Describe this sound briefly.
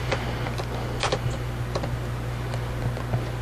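Scattered light clicks of a small screwdriver backing a tiny screw out of a laptop's plastic base.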